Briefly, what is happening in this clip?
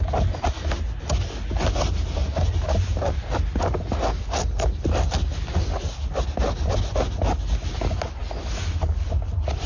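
Footsteps and rustling through forest-floor litter, with irregular crackles, rubs and scrapes of handling close to the microphone over a steady low rumble.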